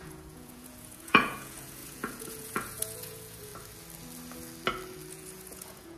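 Potato omelette frying in a pan with a steady sizzle that fades out near the end. A utensil clicks against the pan several times, loudest about one and a half seconds in.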